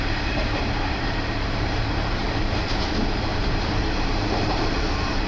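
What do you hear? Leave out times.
Iiyama Line diesel railcar running, heard from inside the passenger cabin: a steady rumble of the wheels on the rails with the engine's low hum under it. High-pitched wheel squeal rises several times.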